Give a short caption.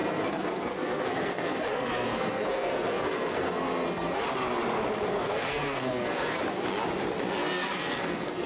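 Engines of Fiat 128- and 147-based racing saloons idling and being blipped as the cars creep past one after another, with the pitch rising and falling on the throttle now and then.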